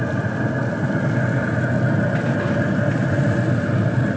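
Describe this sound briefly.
Steady mechanical hum with several constant tones, like a fan or motor running without change.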